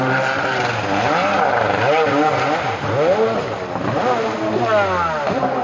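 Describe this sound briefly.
Ported Yamaha 701 two-stroke twin of a stand-up jet ski, revving up hard and dropping off again over and over as the ski is thrown through turns and flip attempts.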